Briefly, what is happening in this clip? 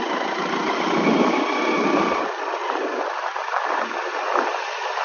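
A two-wheeler riding along a rough dirt lane: steady motor and road noise.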